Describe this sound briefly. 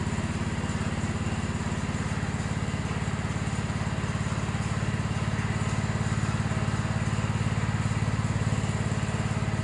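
Wheel Horse C120 lawn tractor's small engine running steadily.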